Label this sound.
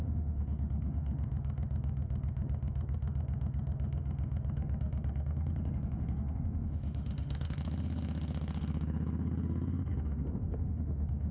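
motorcycle exhaust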